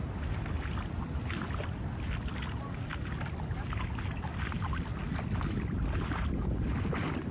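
Wind buffeting the phone microphone in a steady low rumble, over small ripples lapping and splashing at a sandy water's edge.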